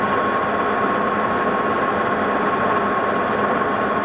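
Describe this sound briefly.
Metal lathe running steadily with the chuck spinning, a constant high whine over its gear and motor noise, while a boring bar is hand-fed to cut a step inside the spindle's bore.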